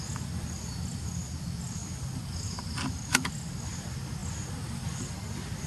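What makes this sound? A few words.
insects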